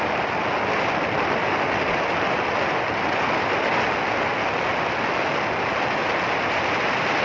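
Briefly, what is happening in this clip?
Booming wind buffeting on the microphone of a camera mounted on the licence-plate holder of a Yamaha R15 sport motorcycle ridden at speed; a steady, loud rush.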